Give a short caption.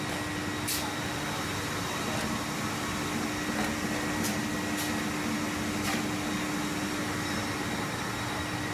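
ABS/HIPS plastic sheet extrusion line running, a steady machine hum with a constant tone.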